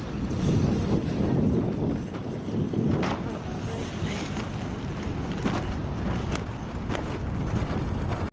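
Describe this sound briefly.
Metal shopping cart rolling across asphalt, its wheels rumbling, with occasional sharp clicks and rattles. Wind buffets the microphone throughout.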